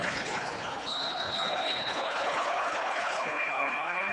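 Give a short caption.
Basketball game sound in a gym: a basketball bouncing on the hardwood amid shouting players and spectators' voices, echoing in the hall. There are two short high-pitched squeaks.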